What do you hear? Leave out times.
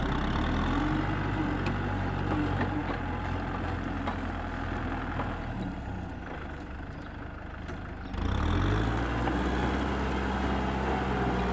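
Kubota tractor's diesel engine running under load while its rotary tiller works the soil, the engine speed swinging up and down.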